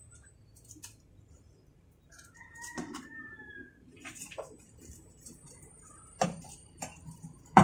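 A rooster crows once, a single held call about two and a half seconds in, over small clicks and rustles of potting soil being pressed down. Near the end come a few sharp knocks, a plastic garden trowel being picked up off the table.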